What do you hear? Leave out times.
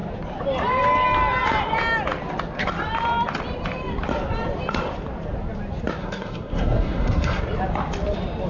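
Pickleball play: paddles striking the hard plastic ball in sharp pops, with ball bounces on the court, over the chatter of players and spectators.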